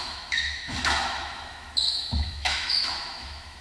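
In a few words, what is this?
squash rally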